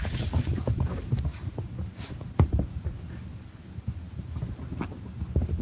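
Sphynx kitten and Chihuahuas scuffling on blanket-covered furniture: soft rustling with scattered light thumps and taps, the sharpest about two and a half seconds in.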